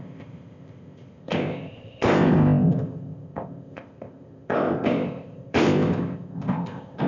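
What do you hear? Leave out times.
Heavy hammer blows on metal, about ten of them at irregular intervals and often in pairs, each ringing briefly. The blows are hammering at a seized nut that will not come loose.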